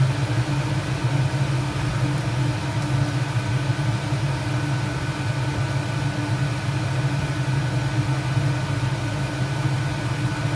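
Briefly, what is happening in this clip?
Steady motor hum with a faint high whine.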